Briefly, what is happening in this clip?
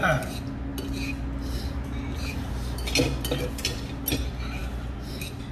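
Metal chopsticks clinking and scraping against a metal bowl while stirring and lifting noodles, with scattered sharp clicks over a steady low hum.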